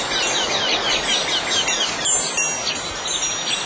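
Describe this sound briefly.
Wind chimes tinkling throughout.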